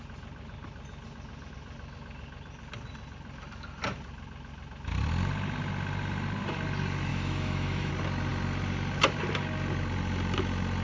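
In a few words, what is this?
excavator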